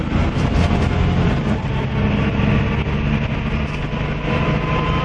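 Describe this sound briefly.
Dennis Dragon double-decker bus's diesel engine heard from inside the passenger cabin, pulling away from a stop and picking up speed, its pitch rising several times as it climbs through the gears. In the later part a steady high whine joins the engine as the bus cruises.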